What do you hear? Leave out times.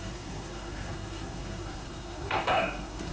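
Pasta in a cream sauce being stirred and tossed with metal tongs in a frying pan: rapid clicks and scrapes of the tongs against the pan over a steady sizzle.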